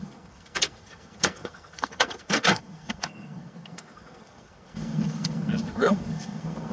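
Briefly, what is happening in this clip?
Scattered clanks, clicks and rattles of gear being handled and moved on a steel utility trailer.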